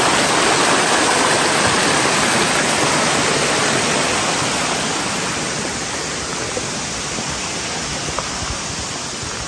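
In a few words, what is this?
stream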